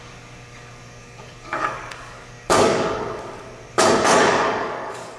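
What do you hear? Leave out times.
Claw hammer striking a nail held against an aluminium rod, punching a dent to mark a drill hole.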